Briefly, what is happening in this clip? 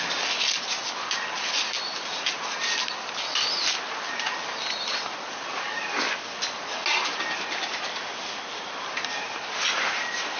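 Brown bear cub's claws and paws clicking and tapping irregularly on a tiled floor.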